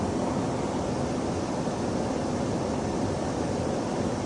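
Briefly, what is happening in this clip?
Steady noise of engines and rushing air heard from inside a KC-135 Stratotanker in flight.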